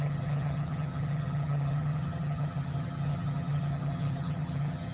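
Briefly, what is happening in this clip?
Water-well drilling rig's engine running steadily with a deep, even hum.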